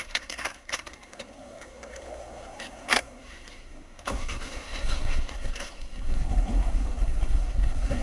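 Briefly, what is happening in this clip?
Cold start of a classic Range Rover's petrol V8.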